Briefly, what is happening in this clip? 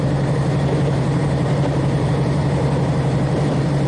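KiHa 40 diesel railcar's N-DMF13HZI six-cylinder diesel engine running at a steady speed, a constant low drone heard from inside the car.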